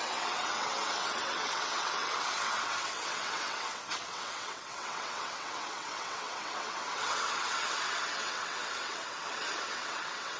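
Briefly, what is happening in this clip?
Donmet 132A micro gas welding torch flame hissing steadily while a pipe is welded with 3 mm steel filler wire. The hiss dips briefly now and then as the torch is moved.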